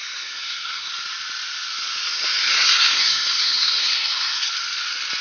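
Model train running on sectional track, its wheels and electric motor making a steady rattling whirr that swells as it passes close by about two and a half seconds in.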